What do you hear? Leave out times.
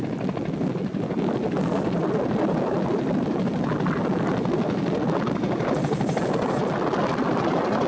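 Two-bladed Bell UH-1 "Huey"-type firefighting helicopter flying with its rotor beating steadily.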